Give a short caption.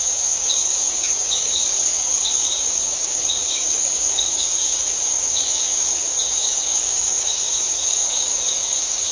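Steady high-pitched chorus of crickets and other insects.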